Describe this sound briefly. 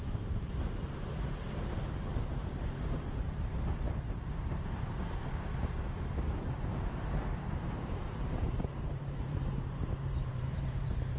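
Scrambler-style motorcycle engine running steadily at cruising speed, heavily mixed with wind buffeting the microphone.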